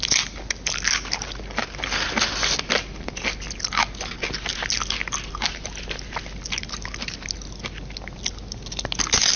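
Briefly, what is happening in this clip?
Close-miked chewing and crunching of shredded romaine lettuce from a burrito bowl: a steady run of wet crunchy bites and chews.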